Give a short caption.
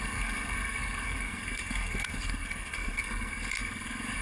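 Adventure motorcycle engine running at low revs while the tyres crunch and scrape over a rocky gravel track.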